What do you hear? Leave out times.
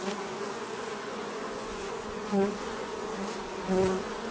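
Western honey bees buzzing around the hive: a steady, many-winged hum, with short louder buzzes now and then.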